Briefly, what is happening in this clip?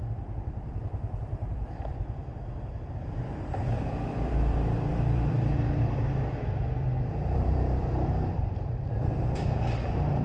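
Motor vehicle being driven.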